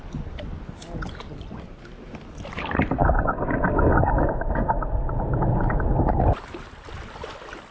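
Kayak on moving water: water noise with small knocks and clicks against the hull. About three seconds in, a louder muffled rushing starts suddenly and cuts off sharply about three and a half seconds later.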